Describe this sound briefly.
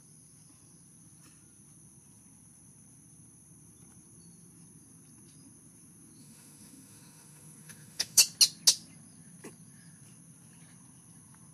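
Steady high-pitched drone of insects.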